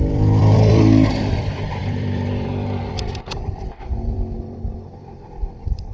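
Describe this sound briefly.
Small engine on a homemade motorized bicycle passing by.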